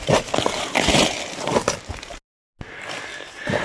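Dry oak leaves and pine needles on the forest floor rustling and crackling as they are handled, with a few sharp snaps in the first two seconds. The sound drops out completely for a moment a little past halfway.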